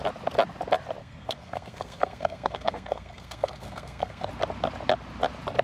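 A spoon stirring thick slime in a disposable aluminium foil pie pan, knocking and scraping the thin foil in quick, irregular clicks, several a second.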